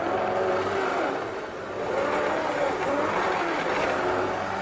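Model Pendolino electric train running on the track: a steady motor hum and a whirr that wavers in pitch. The wheels are spinning at a high rate, which the owner blames on the motor sitting close to the wheels.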